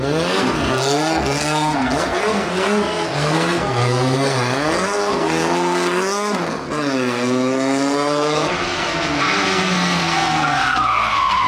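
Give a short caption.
Rally car engine revving hard, its pitch climbing and dropping again and again through gear changes and lifts of the throttle.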